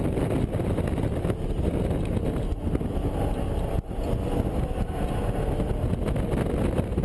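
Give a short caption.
BMW Z4 M Coupe's inline-six engine running hard on track, heard from inside the cabin under a heavy roar of road and wind noise, its pitch rising and falling with throttle and gear changes.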